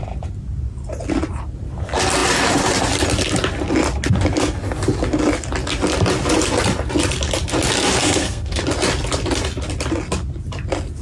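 Foil wrapper of a Pokémon booster pack crinkling as it is handled and opened by hand, starting about one and a half seconds in, with many sharp crackles.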